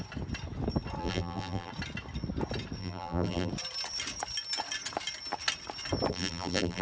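Clydesdale's hooves clip-clopping on an asphalt road as it pulls a carriage, with a low rumble under the hoofbeats that drops away about three and a half seconds in.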